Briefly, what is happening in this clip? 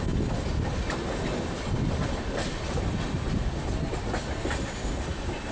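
Passenger train running on the rails: a low rumble with wheels clacking over rail joints.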